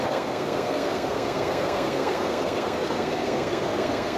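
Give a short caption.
Floodwater of the Palar river rushing and churning below a bridge, a loud, steady rush of water.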